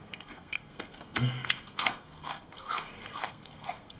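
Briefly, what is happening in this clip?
Close-miked chewing of crispy breaded fried okra: a string of sharp, irregular crunches.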